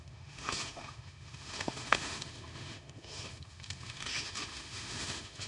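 Hands sloshing and squelching in shallow muddy water while pulling at water hyacinth, with a few sharp clicks, the loudest a little over one and a half seconds in.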